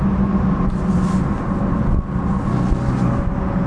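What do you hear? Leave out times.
Dodge Charger SRT Hellcat Widebody's supercharged V8 cruising at a steady highway speed, heard from inside the cabin as a steady low drone under road noise.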